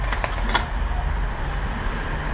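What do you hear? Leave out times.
A road vehicle going by.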